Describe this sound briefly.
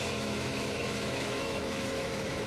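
1985 Chevrolet pickup's gasoline engine running hard at high revs under heavy load while pulling a weight-transfer sled, holding a steady pitch that dips and rises slightly a few times.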